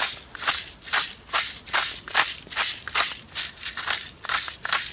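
Hand pepper grinder twisted back and forth, grinding black peppercorns in a steady run of short grinding strokes, about two and a half a second.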